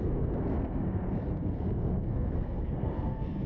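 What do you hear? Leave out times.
Steady low rumble of wind buffeting the microphone, mixed with the boat's motor running while trolling.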